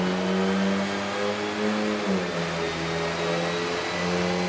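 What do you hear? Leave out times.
Hyundai Genesis Coupe with an automatic gearbox making a full-throttle pull on a chassis dyno. The engine note climbs and steps down in pitch several times as the gearbox shifts up, over a thin whine that rises steadily through the pull.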